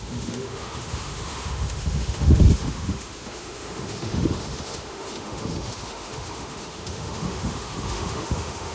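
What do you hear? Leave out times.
Heavy storm rain pouring steadily, with low rumbling surges of wind or thunder on top.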